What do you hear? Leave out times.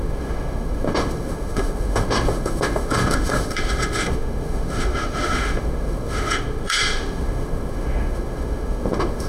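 Serrated steak knife sawing through steak on a plate, with knife and fork scraping and clinking against the plate in short repeated strokes.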